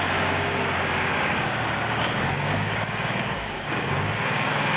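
Compact wheel loader's diesel engine working under load as its bucket pushes against a tree stump to tear it out; the engine note strengthens about halfway through, dips briefly, then picks up again.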